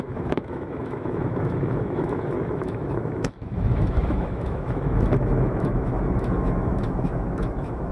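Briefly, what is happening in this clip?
Fireworks going off: rapid crackling pops and repeated low booming bursts.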